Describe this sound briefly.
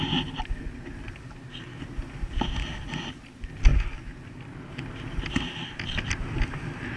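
Skis hissing and scraping over sun-softened snow, with wind on the helmet camera's microphone; the hiss swells and fades through the run. There are a few sharp knocks.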